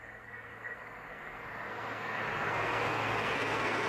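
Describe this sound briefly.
High Speed Train (InterCity 125) led by its Class 43 diesel power car approaching and passing at speed.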